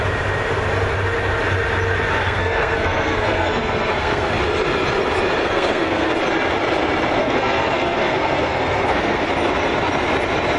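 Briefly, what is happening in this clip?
Freight train of covered sliding-wall wagons rolling past close by behind a red DB electric locomotive: steady wheel-on-rail noise.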